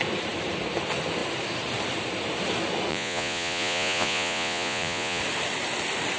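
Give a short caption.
Mediterranean Sea waves washing onto a rocky shore.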